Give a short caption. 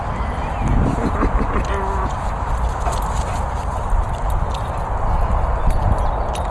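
Dogs moving about on grass.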